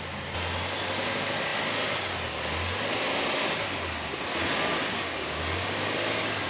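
Ford Ranger pickup engine running at low revs under light throttle as the truck creeps up onto wooden ramps in four-wheel drive. The engine note rises about half a second in, then swells and eases several times, over a steady rushing hiss.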